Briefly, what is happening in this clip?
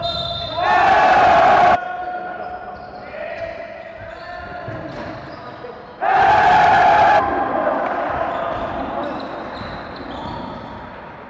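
Live sound of an indoor basketball game in an echoing gym hall: the ball bouncing, sneakers squeaking and players calling out.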